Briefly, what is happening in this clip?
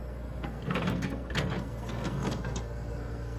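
Komatsu compact crawler excavator's diesel engine running steadily while it digs, with clusters of clanks and scraping from the bucket working through soil and rubble several times.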